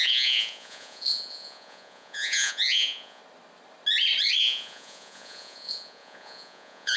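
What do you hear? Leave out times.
Cockatiels calling: five short, shrill chirps at uneven intervals, with a faint thin whistled note between them.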